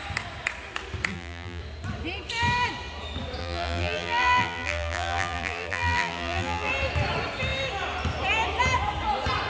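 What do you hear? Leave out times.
Basketball game in a gym: a ball bouncing on the hardwood floor, short high shoe squeaks and players' and spectators' voices, echoing in the large hall over a steady low hum.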